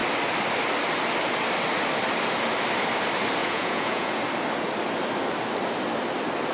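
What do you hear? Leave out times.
Steady loud rushing noise of trains at a station platform.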